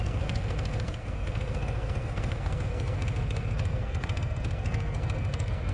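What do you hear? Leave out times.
Harley-Davidson V-twin motorcycle engine running on the move, its note rising and falling with the throttle, over steady wind and road noise.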